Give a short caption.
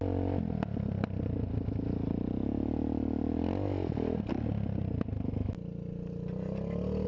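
Small dirt bike engine running close by as it rides over bumpy grass, revving up and down.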